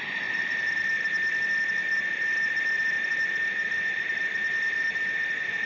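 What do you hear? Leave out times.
F-16 fighter's jet engine running at ground idle: a steady high-pitched whine over a hiss.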